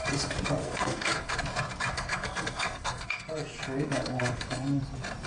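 Metal hand tools clinking and scraping on a golf cart's driven clutch: locking pliers and a wrench gripping and working at the clutch, with many sharp clicks, the loudest a little past two and a half seconds in.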